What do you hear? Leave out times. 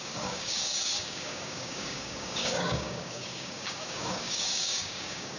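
Automatic pulp-moulding egg tray forming machine running in a steady cycle.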